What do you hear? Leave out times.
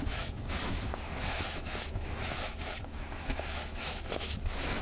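Gritty loose baking soda crunching as a hand grabs, squeezes and lets it fall, in irregular bursts.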